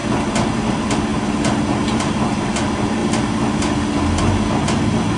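A clock ticking evenly, about one tick a second with fainter ticks between, over a low steady room hum.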